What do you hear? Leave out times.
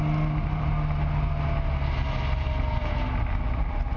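1985 Porsche 911's air-cooled flat-six engine at racing speed, heard from inside the car, its pitch climbing and dropping several times as it works up through the revs and lifts for corners, over a steady rush of road and wind noise.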